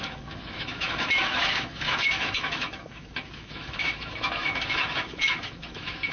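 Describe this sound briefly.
Loads of harvested crop thrown onto an inclined wire-mesh sieve, clattering and rattling over the metal wires as they tumble down.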